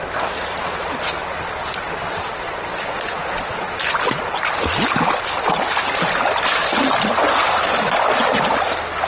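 Flowing shallow river water, then from about four seconds in, irregular splashing and sloshing of feet wading through it. A thin steady high-pitched tone sounds throughout.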